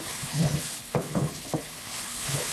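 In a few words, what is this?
stir-frying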